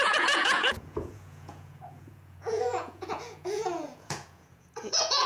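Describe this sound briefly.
Babies laughing in repeated bursts of giggles and belly laughs with short pauses between them.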